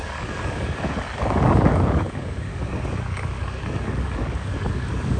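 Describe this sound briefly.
Wind rushing over the microphone of a rider on a moving motor scooter, with the scooter's engine running underneath.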